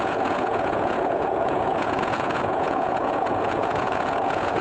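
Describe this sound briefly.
Ride-on miniature railway train running steadily along the track, heard from its caboose: an even running noise that holds the same level and pace throughout.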